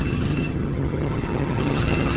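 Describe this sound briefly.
Sea surf washing over rocks with wind rumbling on the microphone.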